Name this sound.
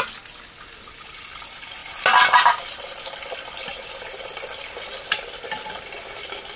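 water pouring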